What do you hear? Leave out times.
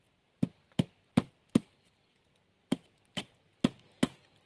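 A machete chopping wooden sticks: a long series of sharp chops, mostly in quick runs of two to four.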